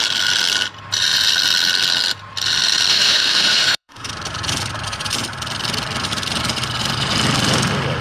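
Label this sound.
wood lathe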